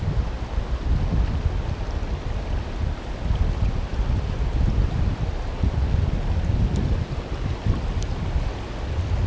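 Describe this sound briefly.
A shallow river rushing over rocks, giving a steady hiss of moving water.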